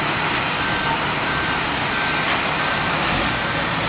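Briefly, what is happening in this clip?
Fire apparatus siren wailing in slow rising and falling sweeps.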